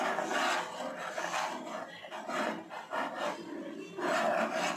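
A steel spoon stirring sago pearls in water in an aluminium pot, scraping against the metal in several uneven strokes.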